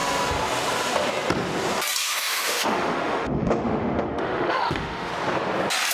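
Scooter riding in a plywood bowl: steady noise from wheels rolling on the wood, with several sharp knocks from wheels and deck hitting the ramp.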